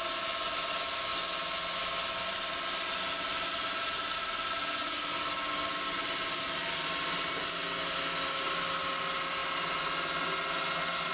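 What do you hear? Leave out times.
Golz 460 V high-frequency, water-cooled electric core drill running steadily as it bores into a concrete slab: a loud, even high-pitched whine over a rushing hiss, with no change in speed.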